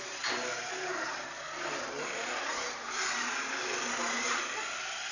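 The 12-turn 550 electric motor of a Losi Strike 1/10 short course RC truck whining as it is driven, its pitch rising and falling with the throttle, with a sharp knock about half a second in.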